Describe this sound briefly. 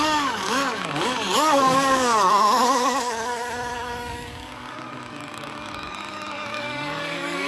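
Radio-controlled racing hydroplanes running flat out, their high-pitched motor whine sweeping up and down in pitch as the boats pass close and draw away. The nearest passes come several times.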